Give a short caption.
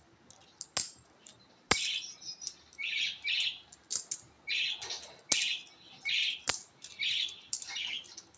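Philippine peso coins clinking against each other in the hands as they are counted one by one: an irregular run of short metallic chinks, with a few sharper clicks.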